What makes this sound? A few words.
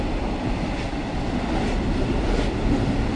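freight train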